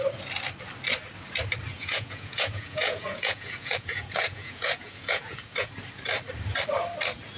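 Scissors snipping through stretch denim fabric, a faint regular click about twice a second as the blades close.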